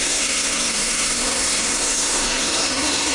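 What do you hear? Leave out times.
Secondary air injection pump of a 1.8 L Volkswagen Jetta running while energized, a loud, steady whir with a hiss. Air is leaking out through the pump body, where several of its rivets are broken.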